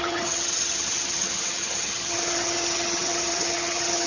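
Machete blade ground against the running Grizzly 1x30 belt sander's new 120-grit belt. A loud, high grinding hiss starts suddenly about half a second in and holds steady over the machine's steady motor hum.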